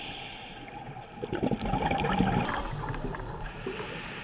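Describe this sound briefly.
Underwater sound of scuba divers breathing through their regulators.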